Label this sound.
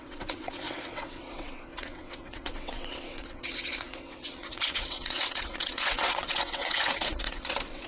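foil wrapper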